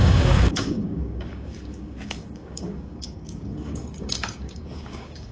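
Loud outdoor street noise cuts off abruptly about half a second in, leaving a quiet small room with scattered light taps and clicks from footsteps and handling on a hard floor.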